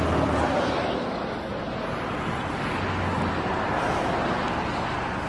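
Steady motor-vehicle noise: a diesel engine running with road noise, with a low hum that fades out about half a second in and briefly returns around the middle.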